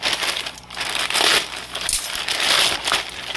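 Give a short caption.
Gift wrapping paper being crinkled, crumpled and torn off a package by hand, with several sharp rips among the steady crinkling.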